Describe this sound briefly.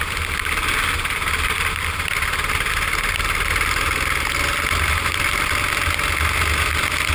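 Tag kart's two-stroke engine running hard at racing speed on a wet track, heard from on board with a steady hiss of water spray and wind mixed in.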